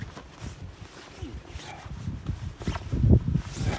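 Rustling and flapping of a military surplus poncho's fabric as a person wriggles out from under it, with irregular low thuds, the loudest a little after three seconds in.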